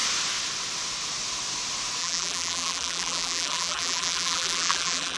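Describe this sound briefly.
Sea surf washing onto a beach.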